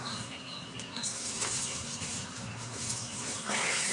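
A few faint, short bird chirps, then a loud rustling swish near the end.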